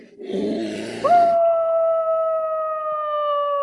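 A recorded bear's rough growl, then a wolf's long howl that starts about a second in and slowly falls in pitch as it is held.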